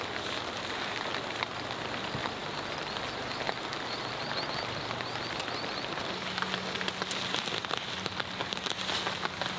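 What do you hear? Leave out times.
Steady rain falling on leafy potato plants and bare soil, an even patter of many small drops.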